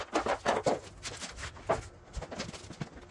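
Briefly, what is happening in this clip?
Luxury vinyl planks being fitted: a scatter of sharp taps, knocks and clicks as planks and tools meet the floor.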